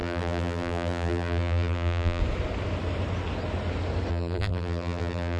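Steady wind rumble on the microphone with open-air hiss. A single sharp click comes about three-quarters of the way through.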